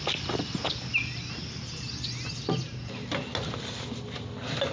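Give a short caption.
Footsteps with scattered knocks and taps.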